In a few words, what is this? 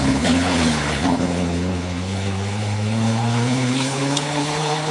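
rally car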